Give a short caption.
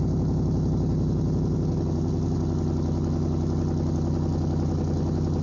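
Ford Mustang GT Coyote V8 cold-started through a catless exhaust with an X-pipe, resonators and quad tips.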